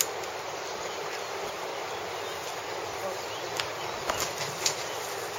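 Steady, even outdoor background hiss with a few sharp clicks: one just after the start and a cluster about four to five seconds in.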